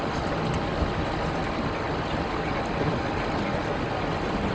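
Steady rush and low hum inside an airliner's cockpit as it taxis after landing, engines at idle, with one light bump about a second in.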